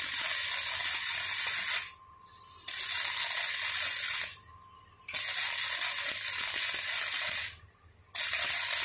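Gasless flux-core MIG welder (Daiden MIGI 130) arcing on thin 1.6–1.7 mm steel at a low setting. It gives a loud crackling hiss in four runs of one to three seconds, stopping and restarting between them.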